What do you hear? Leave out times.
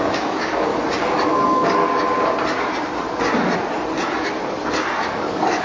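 Rotary egg breaking and separating machine running: its stainless steel cracker arms and cups click and clatter in a steady, regular rhythm as eggs are fed in, cracked and split.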